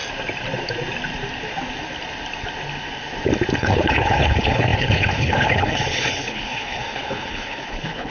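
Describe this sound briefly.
Water movement picked up by an underwater camera.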